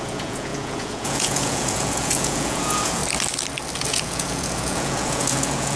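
Crisp crackling and rustling of romaine lettuce leaves being laid onto a cream-cheese-spread bagel, loudest in a brief cluster about three and a half seconds in, with a few light handling clicks. Under it is a steady low hum that gets louder about one and a half seconds in.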